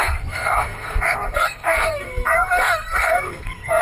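A team of harnessed sled dogs yelping and barking excitedly, short high cries coming several times a second, some rising and falling like howls. This is the clamour of a team eager to go at the start of a run.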